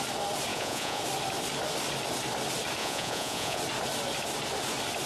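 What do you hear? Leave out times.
SS Shieldhall's 800 hp triple-expansion steam engine running, its cranks, connecting rods and valve gear making a steady, rhythmic mechanical clatter.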